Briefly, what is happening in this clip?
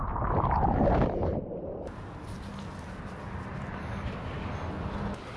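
Whitewater churning over a GoPro camera in a breaking wave.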